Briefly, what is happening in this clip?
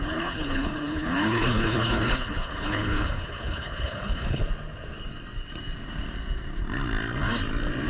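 Yamaha motocross bike's engine revving up and dropping back again and again as it is ridden hard around a dirt track, heard close up from on board.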